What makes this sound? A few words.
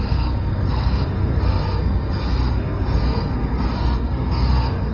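reversing alarm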